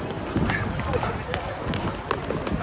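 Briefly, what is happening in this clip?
Footsteps on stone steps, an irregular string of sharp taps, with faint voices of people in the background.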